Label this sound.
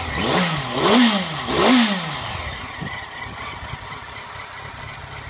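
motorcycle engine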